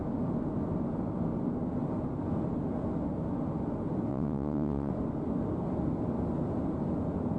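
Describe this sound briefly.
Steady engine drone mixed with a rushing noise, unchanging in level and pitch.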